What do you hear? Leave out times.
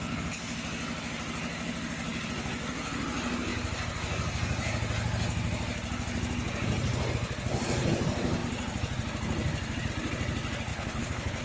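Mini four-wheel-drive tractor's engine running steadily as the tractor is driven slowly.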